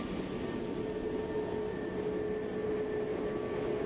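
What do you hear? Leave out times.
Airbus A321neo's CFM LEAP-1A turbofans whining at taxi power as the airliner taxis past.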